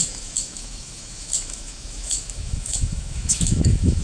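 Scissors snipping through thin plastic wrappers, about six sharp separate snips a second or so apart. A low rumble rises under the last snips near the end.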